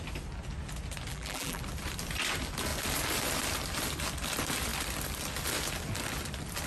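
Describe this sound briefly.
Plastic courier mailer bag crinkling and rustling as it is handled and pulled open.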